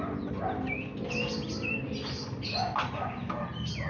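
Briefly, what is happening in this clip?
A pigeon's wings flapping and rustling as it is caught by hand and lifted out of a wire cage, with a couple of knocks against the cage. Birds in the loft chirp repeatedly with short, high calls.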